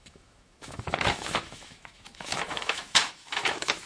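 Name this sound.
paper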